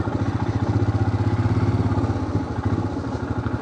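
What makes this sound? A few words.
motorcycle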